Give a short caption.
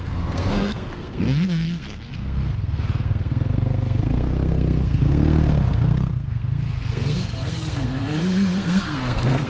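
Several youth dirt bike engines revving up and down one after another, their pitch rising and falling with the throttle.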